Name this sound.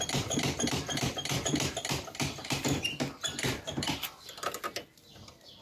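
ATV wheel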